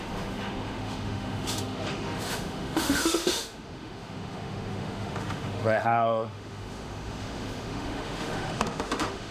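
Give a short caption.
Commercial kitchen: a steady ventilation hum.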